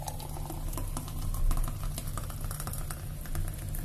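Thick blended mango milkshake pouring from a grinder jar into a glass mug, splattering into the glass with many small ticks and clicks, loudest a little under one and a half seconds in. A steady low hum sits underneath.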